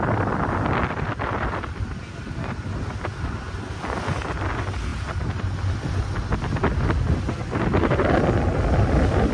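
Wind buffeting the microphone over the rumble of a motorboat under way and the rush and splash of water along its hull. A faint steady whine joins in about seven and a half seconds in.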